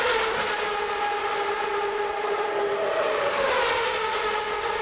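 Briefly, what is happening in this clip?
CART Champ Car turbocharged V8 engines at high revs passing one after another on the track.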